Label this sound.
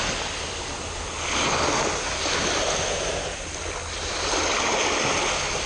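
waves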